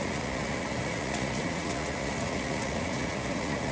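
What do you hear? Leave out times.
Chicken pieces sizzling steadily as they sear skin-side down in a hot stainless steel skillet, over the steady hum of the range-hood vent fan.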